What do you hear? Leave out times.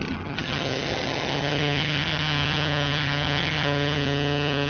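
Gas-engine hot-water pressure washer running steadily, its spray hissing hard against the excavator's blade and boom.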